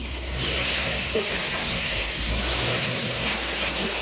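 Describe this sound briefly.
Chicken and potato curry sizzling in an aluminium pot: a steady hiss, with a few short scrapes and knocks as a wooden spatula stirs it.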